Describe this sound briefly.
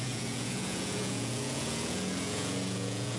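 Subaru Impreza WRX's turbocharged flat-four boxer engine idling steadily.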